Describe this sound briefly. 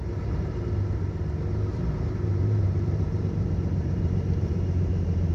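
Mercedes-Benz Citaro O530 city bus's diesel engine running, heard from inside the bus as a steady low drone whose pitch shifts in steps several times.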